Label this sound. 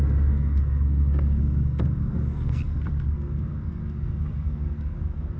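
road traffic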